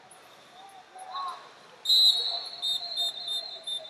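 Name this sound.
whistle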